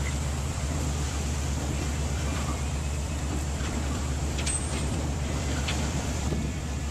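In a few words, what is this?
ship horn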